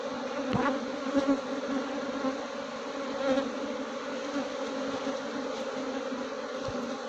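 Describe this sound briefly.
Honeybees buzzing in a steady swarm hum around their nest, which has been opened for honey, so the colony is disturbed.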